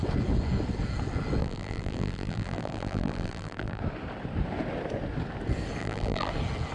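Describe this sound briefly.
Continuous ride noise from a fat bike rolling over packed snow: an uneven tyre rumble with a steady rattle and knocking from the bike.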